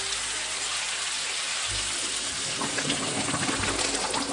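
Boiling water poured into a wide pan of rice over fried meat for plov, a hissing, splashing pour that grows louder about three seconds in.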